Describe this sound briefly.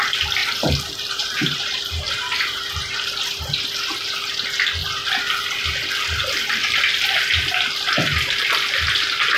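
Batter-coated eggplant strips deep-frying in hot oil: a steady sizzle full of small crackles and pops.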